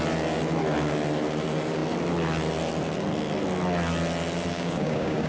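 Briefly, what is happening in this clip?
Several four-stroke 150cc underbone race motorcycles at full throttle. The engine notes overlap, each climbing in pitch and dropping back several times as the riders shift up.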